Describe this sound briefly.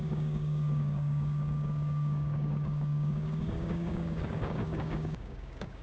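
Small boat's outboard motor running at a steady pitch, with small changes in speed.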